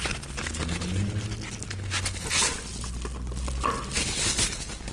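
Crinkling and rustling of bubble wrap and a cardboard box as a wrapped flashlight is slid out, with one sharp click a little before four seconds in.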